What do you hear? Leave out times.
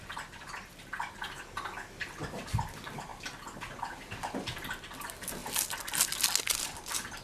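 Scattered small clicks and ticks of a knife cutting surimi crab sticks into pieces over a bowl.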